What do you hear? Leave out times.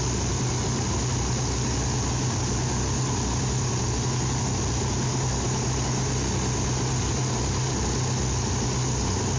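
Rolls-Royce Merlin V12 engines of an Avro Lancaster bomber running steadily during a ground run-up, a loud, unbroken propeller and engine drone.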